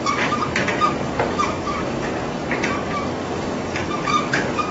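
Dry-erase marker squeaking across a whiteboard while words are written: a run of short, high squeaks in irregular strokes, with a few light taps of the marker tip.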